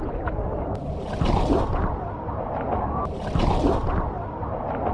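Water running down the lanes of a water slide and splashing, with wind buffeting the microphone.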